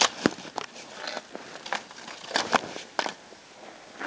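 A scattering of sharp clicks and knocks at irregular intervals, the loudest early on and a cluster around two and a half to three seconds in, over a faint background hiss.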